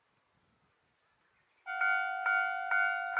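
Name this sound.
crossing bell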